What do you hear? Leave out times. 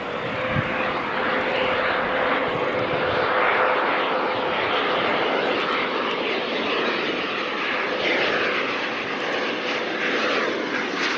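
Fixed-wing aircraft engine noise from a display flight: a loud, fairly steady rush.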